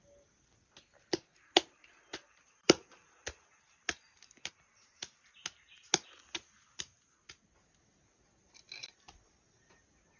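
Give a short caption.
Hands squeezing and kneading a lump of fresh butter in buttermilk in a clay bowl.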